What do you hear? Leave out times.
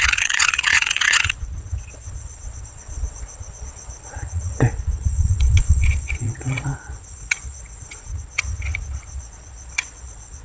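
Fishing reel being cranked to bring in a hooked fish.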